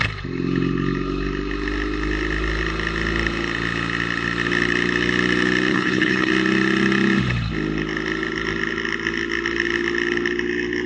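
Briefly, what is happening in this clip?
Motorcycle engine idling quietly.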